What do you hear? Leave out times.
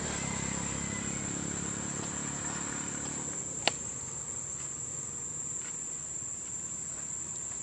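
Outdoor ambience.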